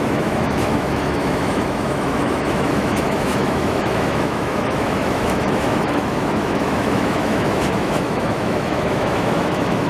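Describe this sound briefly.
Porto Metro Eurotram (Bombardier Flexity Outlook light-rail tram) running past close by on a grassed track, heard as a steady rushing noise.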